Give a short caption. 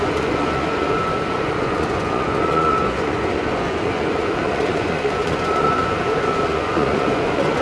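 Narrow-gauge diesel railcar under way, heard inside the driver's cab: steady engine and running noise of the wheels on the track.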